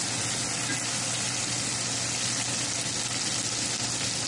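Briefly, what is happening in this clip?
Diced onion, green chili and tomato sizzling steadily in melted butter in a frying pan, stirred with a wooden spatula.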